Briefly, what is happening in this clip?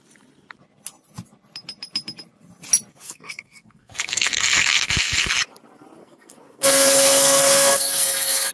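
Power grinders working steel in separate bursts.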